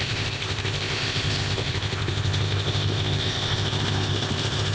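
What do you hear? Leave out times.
International Harvester pulling tractor's diesel engine working hard under load as it drags a weight-transfer sled.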